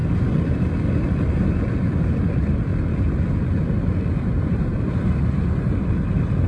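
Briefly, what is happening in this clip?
Car driving at highway speed, heard from inside the cabin as a steady low rumble of tyre and road noise.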